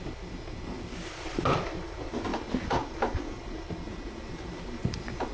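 Footsteps and handling bumps of someone walking through a house with a handheld camcorder: a handful of irregular soft thumps, the strongest about one and a half seconds in, over a steady hiss.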